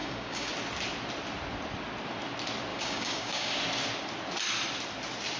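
A wrapped packet being handled and slit open with a box cutter: rustling and crinkling of the wrapping, with a sharp crackle about three-quarters of the way in.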